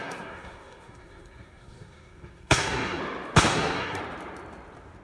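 Two shotgun shots on a game shoot, about a second apart, each with a long echoing tail. At the start, the echo of an earlier pair of shots is still dying away.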